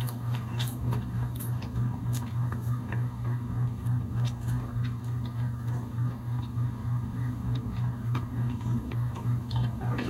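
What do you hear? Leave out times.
Close-up chewing and biting of a Mexican pan dulce cookie, with many small crisp clicks and crunches. Under it a steady low hum pulses in an even rhythm.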